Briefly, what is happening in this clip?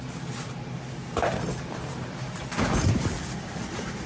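Plastic storage tote and cardboard boxes being shifted and handled.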